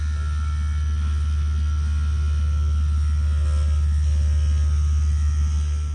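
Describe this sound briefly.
Eastman Blue Streak II straight-knife cloth cutting machine running with a loud, steady low hum as its reciprocating blade cuts through a stack of fabric layers.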